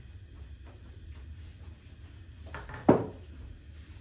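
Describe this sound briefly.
Kitchen handling sounds: scattered knocks and clinks of a glass mixing bowl and dishes on a wooden table.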